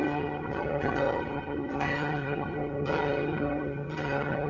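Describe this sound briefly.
Three swinging church bells cast by Otto in 1964, tuned cis, fis and ais', ringing together in a continuous peal. Their strokes overlap in an uneven run over a sustained hum.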